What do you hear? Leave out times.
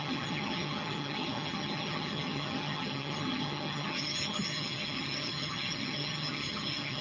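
Flexwing microlight trike in cruising flight: the engine and pusher propeller run with a steady drone mixed with wind rush.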